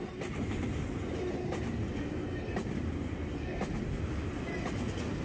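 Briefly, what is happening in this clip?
An approaching Norfolk Southern freight train led by #4006, a GE AC44C6M, grows steadily louder.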